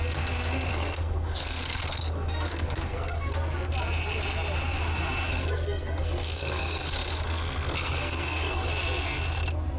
sea room, Novigrad, Croatia - moody tales
built in closet, open windows
13 July